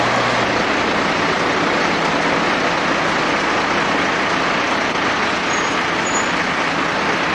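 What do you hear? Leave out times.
Diesel engine of a Peterbilt semi-truck running steadily as the loaded tractor-trailer pulls away and drives off.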